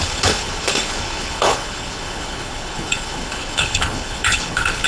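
A cat's claws and paws tapping and clicking irregularly on the glass door of a front-loading washing machine, with one sharper knock about one and a half seconds in and quick runs of taps near the end.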